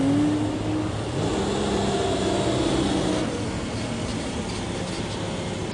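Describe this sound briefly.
Box truck's engine accelerating through a turn.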